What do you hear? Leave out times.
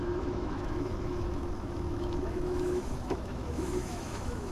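E-bike rolling along a concrete path: steady low rumble of wind on the microphone and tyre noise.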